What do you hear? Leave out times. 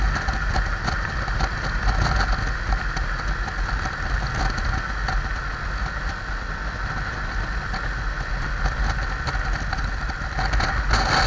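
Junak motorcycle riding at steady speed, its engine running under heavy wind rumble on the handlebar camera's microphone.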